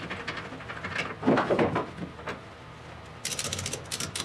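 Ratchet tie-down strap being handled and tightened: scattered knocks and a rustle of the webbing and buckle, then from about three and a half seconds in a fast run of sharp clicks as the ratchet handle is cranked.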